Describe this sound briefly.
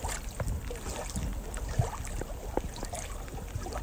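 Small waves lapping and trickling at the water's edge, with scattered light ticks and taps.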